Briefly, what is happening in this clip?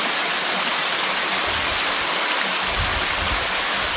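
Shallow river water rushing over stones: a steady, even rush with occasional low rumbles underneath.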